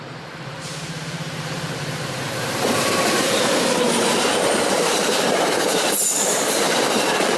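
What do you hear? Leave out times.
Commuter train approaching on the track.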